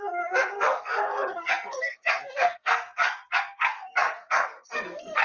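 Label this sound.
dog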